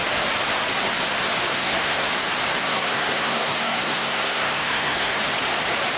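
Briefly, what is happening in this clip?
Waterfall rushing: a loud, steady wash of falling water crashing onto rock, unbroken throughout.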